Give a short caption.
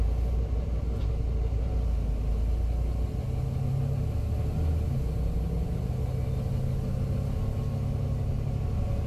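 Volvo B9 bus driving, heard from inside the passenger saloon: a deep engine rumble with a whine over it that slowly rises in pitch as the bus picks up speed.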